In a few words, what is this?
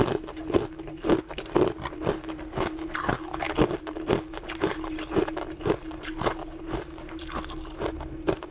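ice crunching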